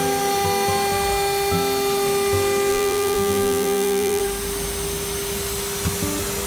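CNC router's water-cooled spindle whining at a steady high pitch, with the axis drive motors humming in short notes that change pitch as the gantry moves. The whine weakens about four and a half seconds in.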